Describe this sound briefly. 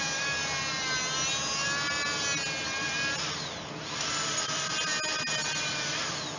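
Cordless die grinder grinding mild steel.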